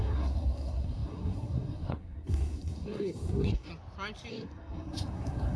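Low steady rumble of outdoor traffic noise, with a sharp click about two seconds in and a heavier thump a little before four seconds in, the loudest sound, amid a few short murmured vocal sounds.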